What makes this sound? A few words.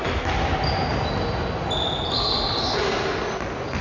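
basketball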